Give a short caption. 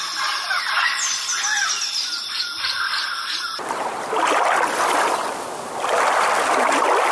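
Wild birds chirping and calling over outdoor background noise, the sound changing abruptly with each scene.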